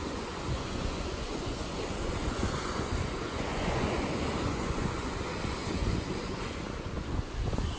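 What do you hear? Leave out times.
Small waves breaking and washing up a sandy shore.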